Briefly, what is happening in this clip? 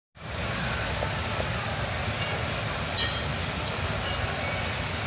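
Pot of bottle gourd curry simmering over a wood fire: a steady hiss with a few sharp clicks.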